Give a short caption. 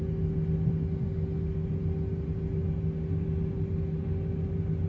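Airbus A319's twin IAE V2500 turbofans heard from the cabin over the wing at taxi thrust.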